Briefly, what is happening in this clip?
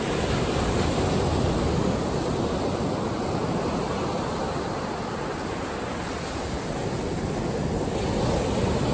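Ocean surf.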